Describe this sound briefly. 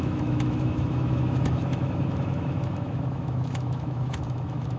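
Caterpillar C13 ACERT inline-six diesel of an MCI D4500CL coach, heard from inside the bus as it drives: a steady engine drone with scattered clicks and rattles.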